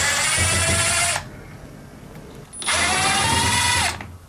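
Power drill-driver running in two bursts of about a second and a half each, backing out two Phillips screws from a dryer's top panel, its motor pitch rising slightly during each burst.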